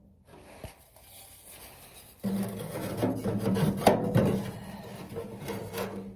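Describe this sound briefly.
Metal chimney of an Eltex kerosene greenhouse heater scraping and knocking as it is lowered and seated over the lit burner.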